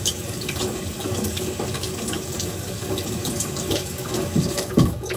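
Tap water running into a stainless steel sink, splashing over gloved hands rinsing a pipe cleaner. A couple of small knocks come near the end, and the running water dies away about five seconds in.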